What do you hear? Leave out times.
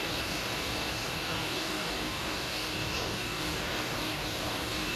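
Air dryer blowers of a 1993 HANNA automatic car wash running steadily: a loud, even rush of air with a steady high whine.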